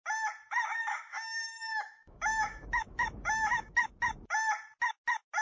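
Rooster ringtone: a chicken crowing and clucking in short, repeated calls, with one longer held call about one and a half seconds in. A rough low noise runs under the calls through the middle.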